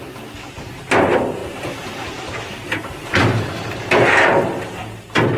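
Whirlpool dryer drum turned by hand on its rollers with the belt just fitted over the drive pulley and tensioner, in four pushes. Each push is a short rolling rush that fades, as the drum is spun to check the belt runs true.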